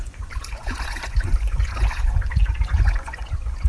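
River water trickling and lapping around a jon boat while a hooked channel catfish stirs the surface beside it, under a steady low rumble of wind on the microphone.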